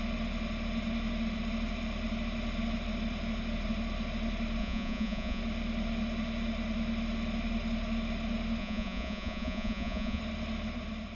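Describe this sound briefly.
Robin DR400 light aircraft's piston engine and propeller droning steadily in cruise, heard inside the cockpit, one strong low tone held unchanged.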